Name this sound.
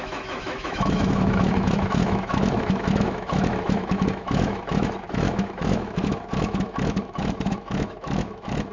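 diesel engine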